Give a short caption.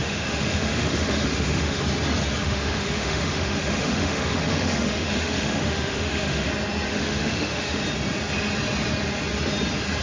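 Potash covered hopper cars of a CN freight train rolling steadily past: a continuous rumble of steel wheels on rail.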